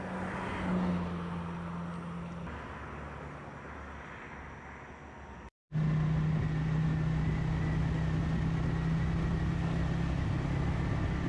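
Running motor vehicle: a steady engine hum with road noise. It breaks off briefly about five seconds in and comes back louder.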